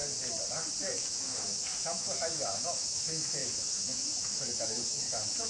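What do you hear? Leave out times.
A steady, high-pitched insect chorus drones without a break, with faint, indistinct voices of adults and children talking beneath it.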